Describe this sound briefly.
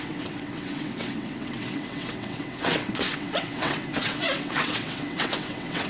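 Bread dough being kneaded by gloved hands on a floured counter.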